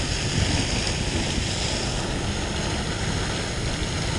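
Steady wind rushing and buffeting over the microphone.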